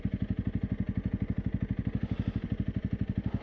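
Honda CRF 300 Rally's single-cylinder four-stroke engine idling steadily, an even beat of about twelve pulses a second.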